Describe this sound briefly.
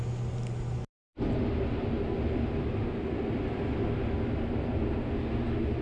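Combine harvester running while shelling corn, heard from inside the cab: a steady engine and machine hum with a few fixed tones.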